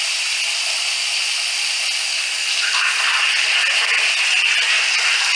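Water running from a bathroom sink faucet into the basin in a thin stream, a steady splashing hiss that grows slightly louder about halfway through. The water comes through old galvanized supply pipes narrowed by mineral build-up, which restricts the flow.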